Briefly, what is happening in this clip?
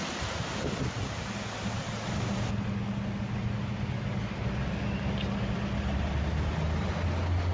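Road traffic driving through floodwater: tyres hissing and splashing through standing water on the street.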